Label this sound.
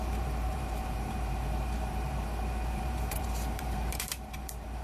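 CD case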